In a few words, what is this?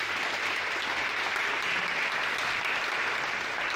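audience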